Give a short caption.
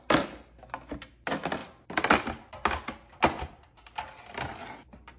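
Close-up ASMR handling sounds.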